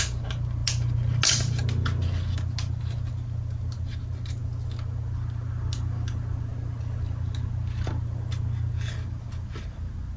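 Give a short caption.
Thin clear plastic blister packs crinkling and clicking as fingers press and peel them open to get the gummy out.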